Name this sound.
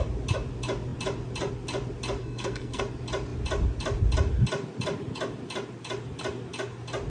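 ticking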